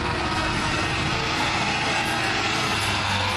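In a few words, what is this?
emergency vehicle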